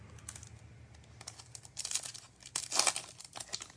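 Foil wrapper of a Topps Chrome baseball card pack crinkling as it is picked up and handled: faint crackles at first, then louder crinkling bursts about two and three seconds in.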